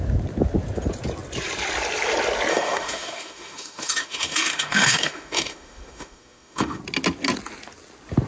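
Low rushing water, then a pouring hiss, followed by scattered clicks and knocks of metal kettles and a samovar being handled, the loudest knock about four and a half seconds in.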